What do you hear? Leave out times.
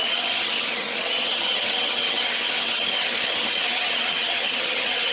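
Handheld electric belt sander running over a red hardwood bed-frame rail.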